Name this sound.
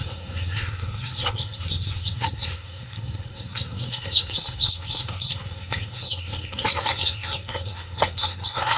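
chick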